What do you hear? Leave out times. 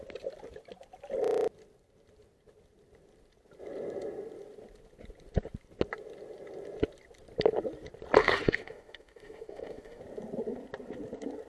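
Underwater sound picked up by a camera in its waterproof housing while snorkeling.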